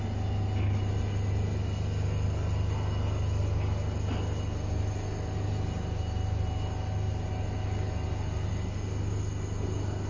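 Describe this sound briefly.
Richpeace computerized quilting machine running as its head stitches a quilt, a steady low mechanical hum.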